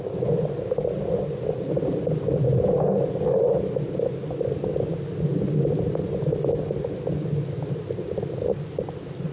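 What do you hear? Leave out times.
Seaside wind and surf hiss heard above water.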